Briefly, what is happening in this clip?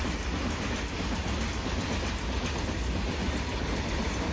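Indian Railways goods train of open-top freight wagons passing close at speed: a steady rumble with the clatter of steel wheels over the rail joints.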